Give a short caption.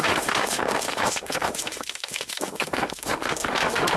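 Kayak paddle strokes: the double-bladed paddle dipping and pulling through the water, with splashing and water running and dripping off the blades.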